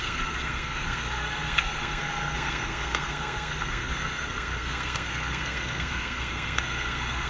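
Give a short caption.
Small go-kart engines running steadily at speed, heard close up from the driver's seat, with other karts running alongside.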